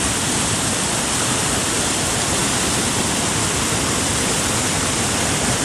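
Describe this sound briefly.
River water rushing over and between boulders in rapids: a steady, even rush of whitewater with no breaks.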